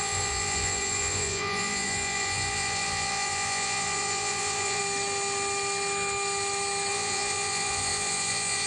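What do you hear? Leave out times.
CNC router spindle milling 10 mm aluminum plate: a steady high whine over the cutting noise.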